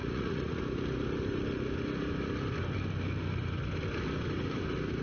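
Motorcycle engine running steadily at a cruise while riding.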